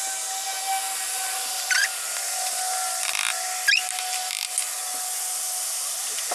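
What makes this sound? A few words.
fizzing liquid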